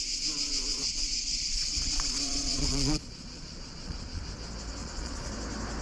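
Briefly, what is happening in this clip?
Cicadas singing.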